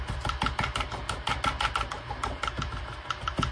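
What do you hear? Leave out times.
Weathering paint being dabbed and wiped onto a 3D-printed plastic walkie-talkie shell with a brush and a small rag.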